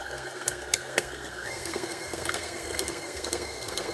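KitchenAid tilt-head stand mixer running with a steady motor whine as it works flour into stiff sugar cookie dough. The whine steps up slightly in pitch about two seconds in, and a few sharp clicks come in the first second or so.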